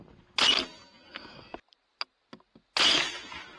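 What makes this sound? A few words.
rifle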